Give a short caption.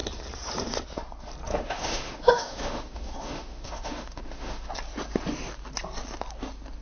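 Rapid, dense crunching as pomegranate seeds are chewed.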